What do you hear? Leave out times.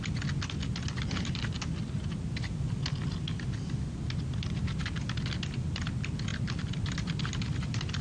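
Typing on a computer keyboard.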